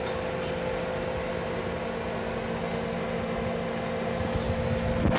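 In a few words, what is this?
machine hum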